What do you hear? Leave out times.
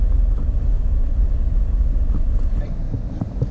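Road noise heard from inside a moving car or truck: the low, steady rumble of engine and tyres on a rough dirt track, with a few light knocks.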